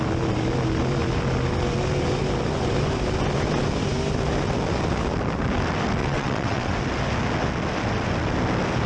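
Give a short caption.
An open-wheel modified race car's V8 engine running hard at racing speed, heard from inside the open cockpit over a constant rush of wind. The engine pitch wavers up and down slightly as the car laps the dirt oval.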